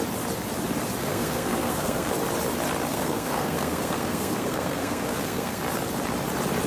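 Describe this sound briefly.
Mi-17-series military transport helicopter hovering low overhead, its rotors and turbine engines making a loud, steady noise.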